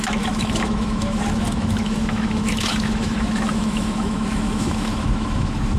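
A boat motor idling with a steady low hum. A few short, light clicks or knocks sound over it.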